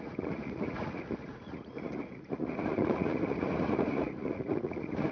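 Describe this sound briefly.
NOAA 18 weather satellite's APT signal through an SDR receiver: FM-demodulated audio with a steady high tone over hiss, the satellite's image carrier.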